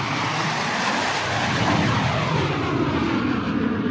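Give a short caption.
Airplane flying past overhead.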